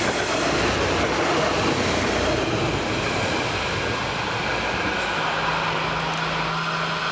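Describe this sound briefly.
Siemens Desiro diesel railcar approaching and passing beneath.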